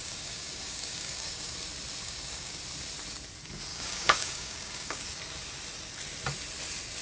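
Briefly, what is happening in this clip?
Diced pancetta frying in a cast-iron pan, a wooden spatula stirring and scraping against the pan, with a few sharp knocks.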